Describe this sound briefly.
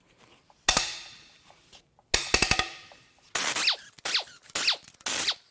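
Earthquake impact wrench spinning out the cylinder head bolts of a big-block Chevy 454, in about a dozen short bursts. The first two begin with sharp hammering hits, and each burst ends in a falling whine as the motor spins down.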